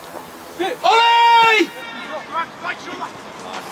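A voice shouting from the pitch: one long, loud call about a second in, lasting just under a second, followed by fainter shouts.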